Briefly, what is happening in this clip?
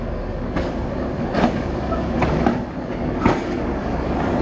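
Diesel locomotive running past at close range. A deep, steady engine drone swells to its loudest as the locomotive passes, with sharp clacks of the wheels over rail joints.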